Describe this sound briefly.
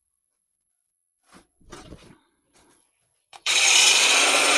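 A few faint handling clicks.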